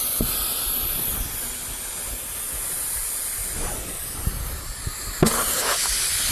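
Compressed air hissing steadily through a dial-gauge tyre inflator into a car tyre to seat its bead on the steel rim. A single sharp pop comes a little before the end, the bead snapping onto the rim.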